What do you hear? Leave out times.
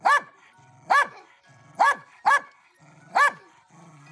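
A corgi barking.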